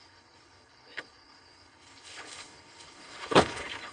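A heavy roll of metal wire mesh hardware cloth being thrown: rattling and rustling of the wire, then one loud heavy thud as it lands about three and a half seconds in, with the mesh rustling after. Insects trill steadily in the background.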